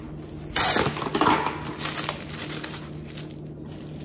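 Plastic cling wrap crinkling and rustling as a sheet is pulled from the roll, torn off and smoothed down by hand. The loudest rustles come about a second in and again half a second later, with softer crinkling after.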